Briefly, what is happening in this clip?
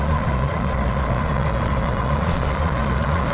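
Combine harvester running while harvesting corn: a continuous loud machine hum with a steady low tone.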